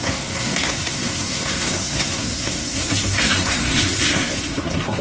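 Flour pouring from a paper bag into a metal measuring cup: a steady soft hiss, with a few light ticks.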